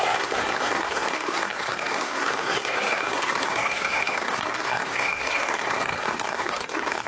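Theatre audience applauding, a dense, steady clapping, as the curtain falls at the end of the act. A few short high tones sound above it about three to six seconds in.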